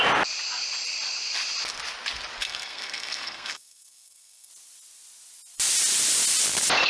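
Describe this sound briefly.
Outdoor forest ambience recorded by trail cameras.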